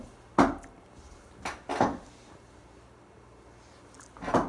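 Knocks and rustles of a person moving about close to the microphone: a sharp thump about half a second in, two more knocks near two seconds, and a rustle near the end.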